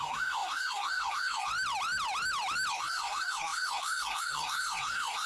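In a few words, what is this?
siren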